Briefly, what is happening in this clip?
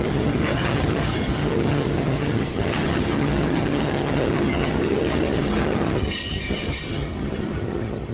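Freight train of covered hopper cars rolling past on the rails.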